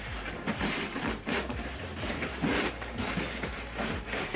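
Cardboard packaging being handled and pulled apart by hand: an irregular run of scrapes and rustles as the inner flaps and box pieces are tugged and slid out.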